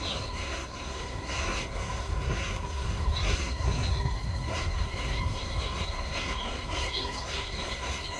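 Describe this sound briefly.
A steady high-pitched ringing tone held without a break, over a low rumble, with scattered faint clicks and a few brief bird-like chirps.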